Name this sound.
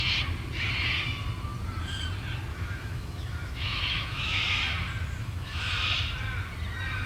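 chough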